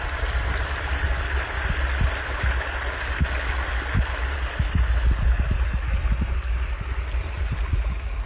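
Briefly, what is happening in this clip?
Water pumped through a Gold Hog Piglet highbanker, spraying into the hopper and rushing down the sluice box into a pool as a steady splashing rush, with irregular low knocks.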